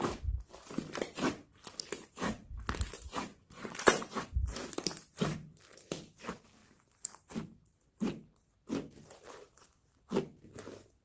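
Thick slime studded with small foam beads being kneaded and squeezed by hand, giving an irregular run of short crackly, crunchy squishes, about two a second, some louder than others.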